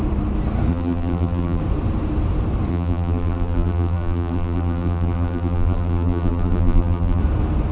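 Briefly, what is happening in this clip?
Loud, steady wind rumbling on the microphone on the open deck of a ship in rough sea, mixed with the wash of waves along the hull.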